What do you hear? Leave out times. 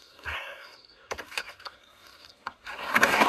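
Dry, weathered firewood branches knocking, cracking and scraping as they are picked up by hand and gathered into an armful.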